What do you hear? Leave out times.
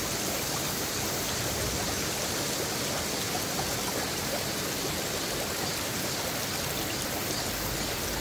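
Mountain stream flowing over boulders: a steady, even rush of water.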